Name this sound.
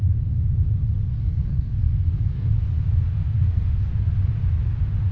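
rumble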